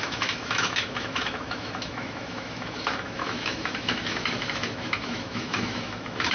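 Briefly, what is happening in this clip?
Tripod's geared centre column being cranked up by hand.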